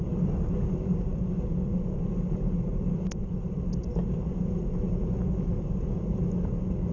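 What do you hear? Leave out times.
Wind rushing over the microphone of a bike-mounted camera while cycling at about 30 km/h, with tyre hiss on wet tarmac, a steady low rumble.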